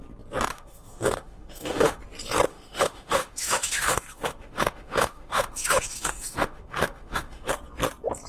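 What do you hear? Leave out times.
Ice being crunched and chewed close to the microphone.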